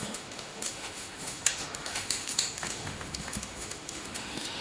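Kittens lapping and chewing wet food from a saucer: an irregular run of small, wet clicks and smacks, several a second.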